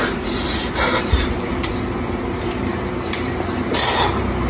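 A person breathing hard, out of breath from doing push-ups: a heavy exhale about a second in and a stronger one near the end, with a few faint clicks between.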